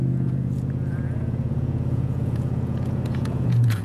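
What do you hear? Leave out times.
Vehicle engine and exhaust droning inside the cabin.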